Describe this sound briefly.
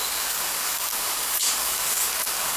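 Wooden craft sticks knocking lightly against each other while a rubber band is stretched and wound round their ends: scattered small clicks.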